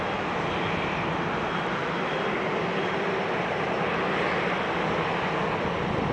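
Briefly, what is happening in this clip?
Boeing 737-800 airliner taxiing at a distance, its CFM56-7B turbofan engines running steadily at low power with a faint high whine.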